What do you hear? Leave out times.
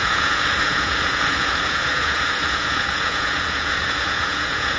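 SYM Joymax GTS 250 Evo scooter at cruising speed: a steady rush of wind and road noise over the low drone of its single-cylinder engine.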